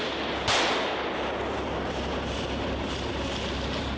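A single loud bang about two-thirds of a second in, with a short tail dying away, over steady rushing noise.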